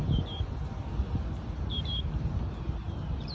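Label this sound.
bird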